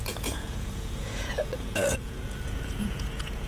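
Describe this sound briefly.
Steady low hum of microphone room noise with a few sharp clicks, likely computer mouse clicks while folders are opened.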